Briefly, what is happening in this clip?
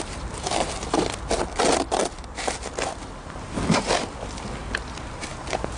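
Compost mixed with perlite being poured from a plastic potting scoop into small pots: irregular gritty rustles and scrapes.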